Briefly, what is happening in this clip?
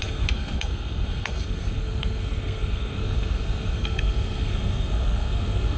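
Steady rumble and hiss of running HVAC machinery, with scattered small clicks as a valve actuator's circuit board is handled.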